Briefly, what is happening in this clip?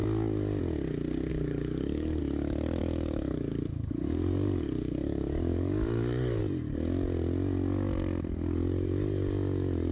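Kawasaki KLX dirt bike's small four-stroke single-cylinder engine, heard from on board, revving up and falling back over and over as it is ridden.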